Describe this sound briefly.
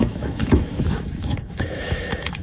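Trading cards and a foil card-pack wrapper being handled.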